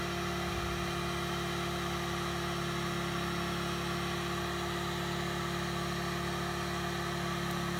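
WEN dual-temperature heat gun running steadily: a constant rush of blown air over a low motor hum. It is heating reflective tape to soften the adhesive so the tape can be peeled off.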